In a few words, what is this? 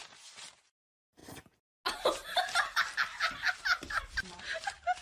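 banknotes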